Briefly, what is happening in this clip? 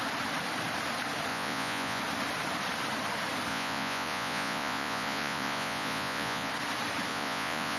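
Water pouring down a concrete fish ladder, spilling over the weir steps from pool to pool in a steady, even rush.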